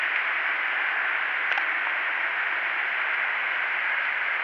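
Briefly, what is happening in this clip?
Steady rain falling as an even, continuous hiss.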